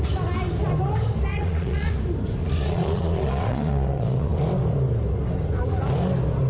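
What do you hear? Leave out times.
An engine running steadily and revving up and down several times.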